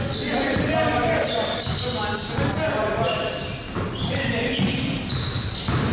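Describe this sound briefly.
A basketball bouncing on a hardwood gym floor during a game, with players' voices calling out, all echoing in a large hall.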